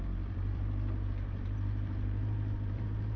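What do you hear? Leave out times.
Land Rover Defender's engine running steadily as it drives along a sand track: a constant low drone with a steady rush of noise over it.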